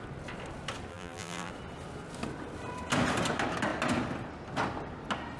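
Gachapon capsule-toy machine being worked by hand: about three seconds in, a quick run of ratcheting clicks and plastic clunks as the crank knob is turned and a capsule drops into the chute, then a couple of single knocks near the end.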